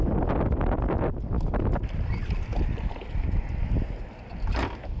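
Wind buffeting the microphone in a heavy low rumble, with scattered knocks and clicks, thickest in the first couple of seconds.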